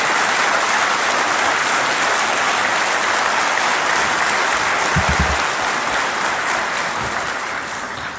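Large audience clapping steadily, fading out over the last couple of seconds. A brief low thump about five and a half seconds in.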